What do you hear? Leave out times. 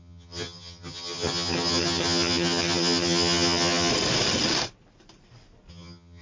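Sewing machine stitching a kurti's side seam.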